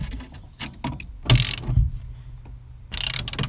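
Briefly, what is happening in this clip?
Hand tools and metal parts clicking and knocking under the dashboard as the steering column is pushed back up and refastened.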